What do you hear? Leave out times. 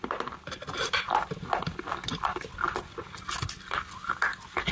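Close-miked chewing of a mouthful of white chalk.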